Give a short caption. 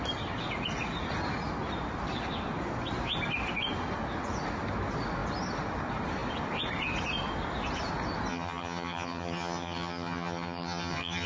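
Small birds chirping on and off in short, repeated calls over a steady background hiss.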